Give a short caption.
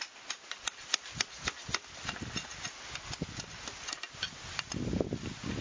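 Dry bamboo leaves and stems rustling and crackling as bamboo poles are dragged and handled, with many small clicks throughout.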